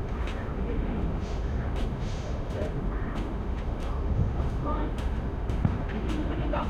river Wuhle, Hellersdorf, Berlin - Sunday soccer at stadium Wuhletal
sound of a soccer game, Sunday late winter afternoon
(SD702, AT BP4025)